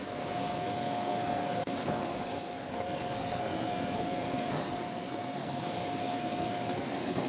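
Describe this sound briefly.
Sheet-metal cut-to-length line running: a continuous mechanical rumble and clatter of rollers and drives.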